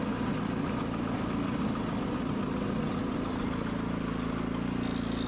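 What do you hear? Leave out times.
Sears Suburban 12 garden tractor's engine running steadily.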